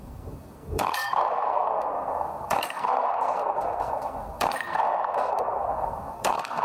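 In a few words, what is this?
pistol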